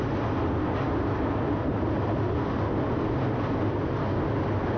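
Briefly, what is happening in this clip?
Local economy train running on the rails.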